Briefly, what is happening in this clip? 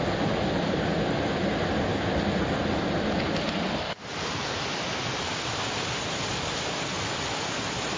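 Water cascading and rushing over rocks in a small mountain stream.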